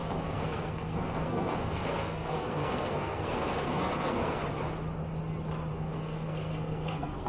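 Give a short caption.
Demolition excavator's diesel engine running steadily under load as its attachment tears into the building.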